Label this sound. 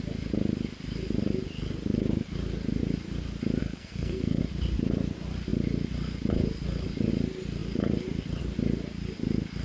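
cat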